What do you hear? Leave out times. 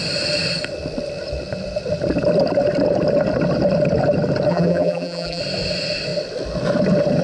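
Scuba diver breathing through a regulator underwater.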